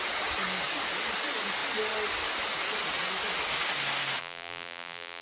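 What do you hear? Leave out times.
A small waterfall cascading over rock ledges, making a steady rushing hiss.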